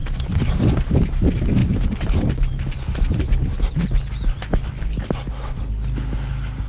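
Footsteps crunching through dry brush, twigs and leaves, an uneven run of crackling steps over a steady low hum.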